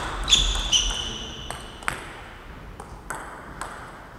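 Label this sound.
table tennis ball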